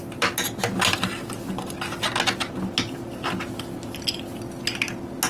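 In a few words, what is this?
spray can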